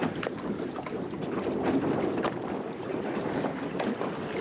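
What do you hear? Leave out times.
Wind buffeting the microphone, with small waves slapping against the hull of a drifting fishing boat in short, irregular knocks.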